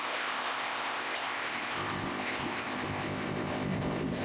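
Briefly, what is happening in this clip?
Steady rain on a metal roof, an even hiss of drops.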